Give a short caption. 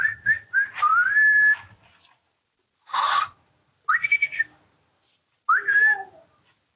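A man whistling with his hands at his mouth, in short high calls. He gives three quick whistles.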